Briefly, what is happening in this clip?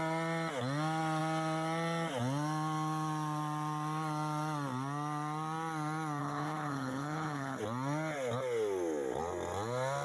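Two-stroke chainsaw cutting into a coconut palm trunk at high revs.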